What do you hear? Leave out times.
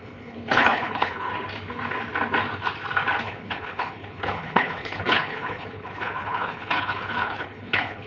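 Wet slate pencils crushed and squeezed by hand in a plastic bowl of water: irregular crunching and crackling, with many sharp clicks as the pieces break.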